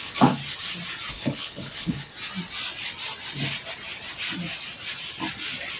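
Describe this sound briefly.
Whiteboard eraser sponge rubbing marker off a whiteboard in repeated strokes, a faint scratchy wiping.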